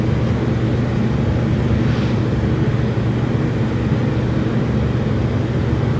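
Steady low motor hum with several even tones, unchanging throughout, and a faint brief rustle about one and a half seconds in.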